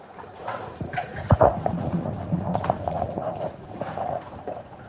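A bully-breed dog eating raw food from a stainless steel bowl. The bowl gives irregular knocks and clatters as the dog eats, the loudest about one and a half seconds in.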